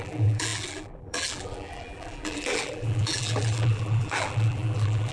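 A metal ladle stirring chicken pieces in thick masala gravy in an aluminium pressure cooker pot: wet scraping, with several sharp clinks of the ladle against the pot's side.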